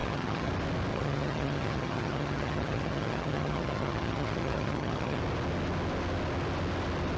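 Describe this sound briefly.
Steady, unchanging in-flight noise on board an aircraft: a constant rush with a faint steady hum under it.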